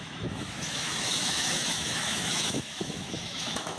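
Storm wind gusting through heavy rain, buffeting the microphone. The gust swells about a second in and eases after the middle.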